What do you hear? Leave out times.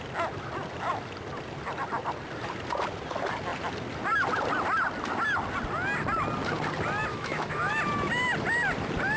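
A flock of gulls calling over rushing river water.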